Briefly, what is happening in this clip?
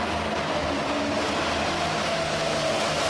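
Turbocharged International Harvester diesel tractor engine running hard under full load while pulling a weight-transfer sled. It is a steady, loud drone whose pitch wavers slightly.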